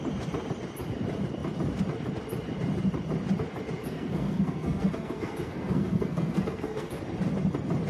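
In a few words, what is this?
train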